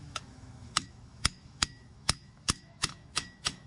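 Small ball-peen hammer tapping on a puller clamped on the hub of a stuck cast iron hand feed wheel. There are about eleven sharp metallic taps with a short ring, coming quicker toward the end, to shock the wheel loose on its shaft.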